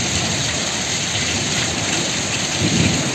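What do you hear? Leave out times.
Heavy rain pouring steadily, with a handful of short, low rumbles of thunder breaking through it.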